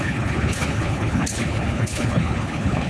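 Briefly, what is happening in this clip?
Diesel locomotive engine idling with a steady low hum and scattered short knocks.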